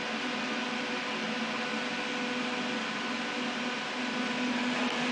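Electric fan running steadily, a whir with a low hum and airy hiss, drawing air up out of the top of a glass cabinet; it gets slightly louder near the end.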